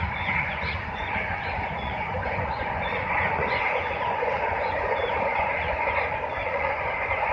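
A small bird chirping over and over, about two short notes a second, over a steady low rumble and hiss of open-air background.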